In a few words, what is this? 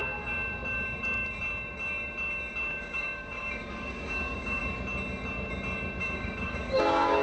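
train horn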